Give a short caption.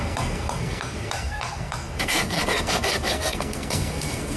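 Carving hatchet working a spalted sycamore blank on a chopping stump.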